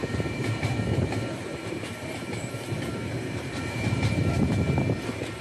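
Freight train hopper wagons rolling past close by: a steady rumble of steel wheels on the rails, with clicks as the wheels cross joints and a faint steady high whine, swelling a little near the end.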